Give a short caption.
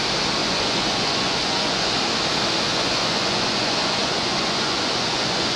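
Steady, even rushing noise at a station platform while an E531-series electric commuter train stands idle at the track.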